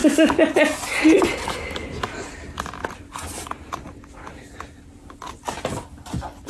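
A woman's voice briefly at the start, then soft handling noises: scattered small clicks and rustles as a picture book is held up to the camera and moved about.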